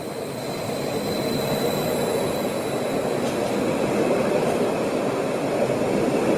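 SBB Stadler FLIRT electric multiple unit (RABe 521) rolling alongside the platform as it pulls into the station. Its running noise grows louder as it draws level and then holds steady, with a faint high whine that fades out about three seconds in.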